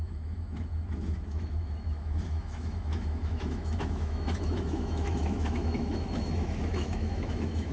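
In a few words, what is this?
freight train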